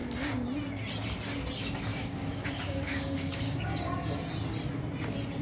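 Many small caged birds chirping in short, scattered high notes, over a steady low hum.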